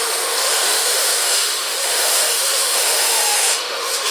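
Electric miter saw cutting through a wooden board, its blade apparently a little dull. Near the end the cut finishes and the motor winds down with a falling whine.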